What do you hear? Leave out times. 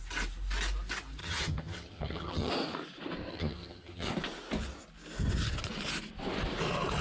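Cement mortar being stirred in a plastic bucket with a trowel.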